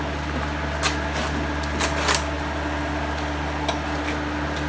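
Steady low electrical hum of a garage, with a few light clicks and rustles as the vinyl roof covering is handled.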